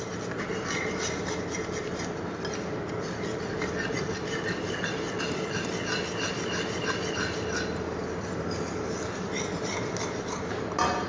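Wire whisk stirring and scraping béchamel sauce around a stainless steel pan, a steady scraping with many small ticks, whisked to keep the sauce from going lumpy. A single sharp knock near the end.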